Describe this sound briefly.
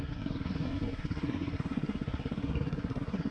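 Dirt bike engine running as it is ridden along a trail.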